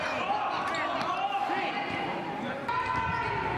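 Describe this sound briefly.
Live game sound on a basketball court: sneakers squeaking in short sliding chirps on the hardwood floor and a basketball bouncing as it is dribbled. Indistinct voices of players and coaches are heard under it.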